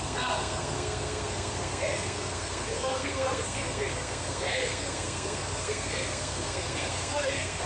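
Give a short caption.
Electric blower fans inflating the fabric air race pylon run with a steady rush.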